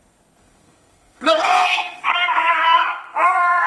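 A woman's high-pitched, wordless "mmm" sounds of delight, made with her mouth full while chewing. There are three drawn-out sounds, beginning about one and a half seconds in after a quiet start.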